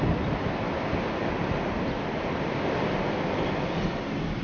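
Steady road and wind noise from inside a moving vehicle: an even rushing sound with no distinct engine tone.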